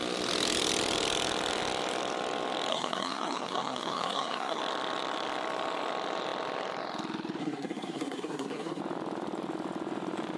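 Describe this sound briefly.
Mini bike engines running at high revs.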